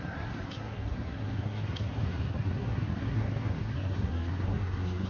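Busy street noise: a steady low motor hum under a general din, with background voices and a few sharp clicks.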